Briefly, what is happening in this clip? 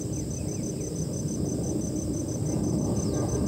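An insect trilling steadily in a high, fast-pulsing tone.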